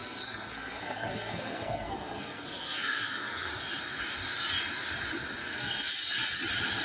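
Turbofan engines of a USAF C-5M Super Galaxy on approach to land: a jet rumble with a high steady whine, growing steadily louder as the aircraft comes closer overhead.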